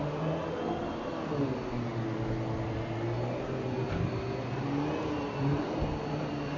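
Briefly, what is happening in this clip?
Vacuum cleaner running steadily, its motor hum dipping and recovering in pitch a few times.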